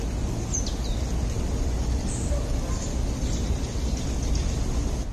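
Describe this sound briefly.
Outdoor ambience dominated by steady wind noise on the microphone, with a few faint bird chirps.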